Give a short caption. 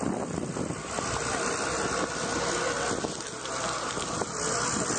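An engine running steadily, with wind buffeting the microphone.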